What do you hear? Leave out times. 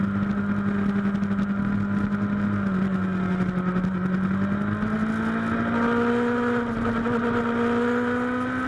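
Suzuki GSX-R1000 K2 inline-four sport bike engine heard from the bike at track speed, with wind rush.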